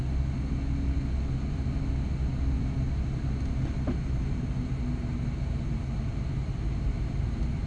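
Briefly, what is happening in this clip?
Steady low rumble inside an Airbus A330-200 cabin as the airliner is pushed back along the ramp.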